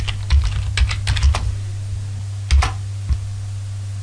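Typing on a computer keyboard: a quick run of keystrokes, then two louder key presses close together and a last single one, over a steady low hum.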